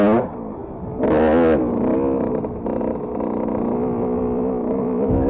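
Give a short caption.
Kawasaki KX125 two-stroke single-cylinder motocross engine under riding load, revving up and easing off again and again, its pitch rising and falling. Short, very loud stretches come several times.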